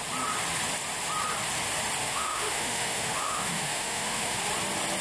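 Steady rushing of running water, like a water feature, with faint voices behind it.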